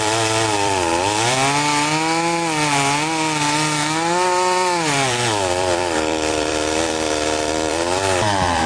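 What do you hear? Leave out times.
Chainsaw cutting into a dead tree trunk, its engine pitch rising and falling again and again as the bar bites into the wood.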